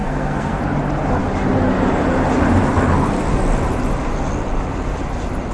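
City street traffic: a car drives past close by, its engine and tyre noise swelling to a peak about two and a half seconds in and then fading, over a steady background hum of traffic.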